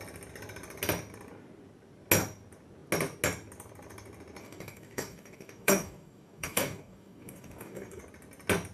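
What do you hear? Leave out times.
Two Beyblade spinning tops, Burn Phoenix and Phantom Orion, knocking against each other in a plastic stadium: about ten sharp clacks at uneven intervals, with a faint steady hum between them.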